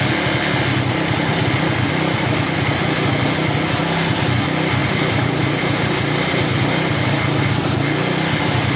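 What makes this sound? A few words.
ATV engine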